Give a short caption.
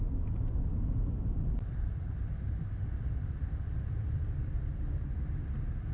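Steady road and engine rumble inside a pickup truck's cab at highway speed.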